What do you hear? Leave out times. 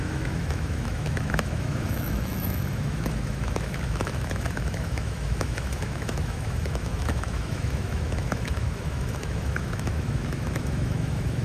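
Steady rain falling, with a constant patter of drops.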